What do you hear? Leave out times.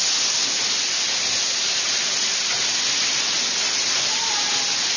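A 35-foot underground waterfall in a cave chamber: a loud, steady rush of falling water.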